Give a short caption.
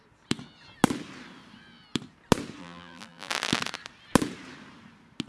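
Hello Fireworks 'May-Day' fireworks cake firing shot after shot.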